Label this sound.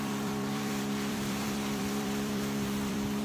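outboard motor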